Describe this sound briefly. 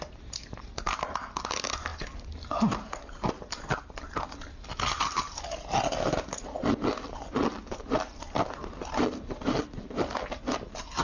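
Refrozen freezer frost crunching in a dense, continuous run of crisp crackles as it is squeezed and broken up by fingers in a glass dish and bitten and chewed.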